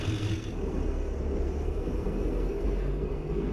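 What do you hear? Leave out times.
Whisper X350 kitplane's Lycoming engine and constant-speed propeller running steadily as the aircraft rolls along the runway.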